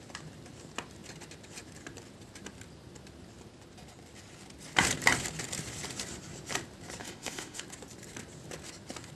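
A folded paper dragon puppet handled close up: paper clicking and crackling as its jaw is worked, with a louder burst of paper rustling about four and a half seconds in.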